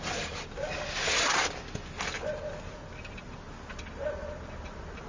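Scraping and rustling of hands and metal parts as a tie rod end is worked into the steering knuckle of a Jeep YJ, with a louder scrape about a second in and a sharp click just after.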